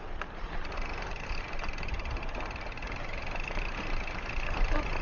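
Mountain bike rolling over a dirt trail: a steady low rumble of tyres and riding, with a couple of sharp clicks and rattles. A steady high-pitched buzz comes in about half a second in and holds.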